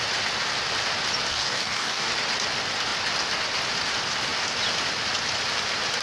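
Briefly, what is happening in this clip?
Steady rain falling, an even hiss with scattered faint ticks of drops.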